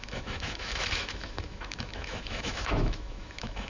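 Kitchen knife slicing through a cucumber and knocking on the cutting board: a few scattered knocks, with one louder knock about three seconds in.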